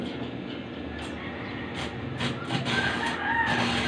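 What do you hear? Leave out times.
Roosters crowing in the background, with scattered sharp clicks and taps from work on a stainless steel gate.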